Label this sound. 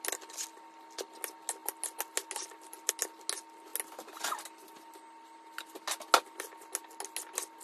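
utensil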